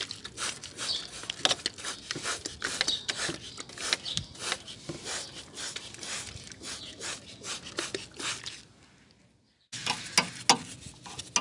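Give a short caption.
Paintbrush bristles scrubbing wet, soapy engine-bay parts.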